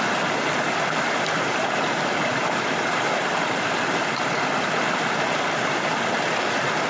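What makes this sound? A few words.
stream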